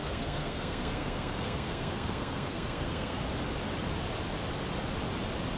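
Waterfall spilling down a rock face: a steady, even rush of falling water.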